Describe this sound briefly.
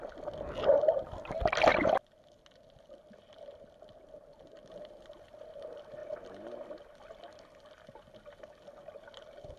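Muffled underwater sound picked up by a camera beneath the surface: water gurgling and swishing over a steady low hum.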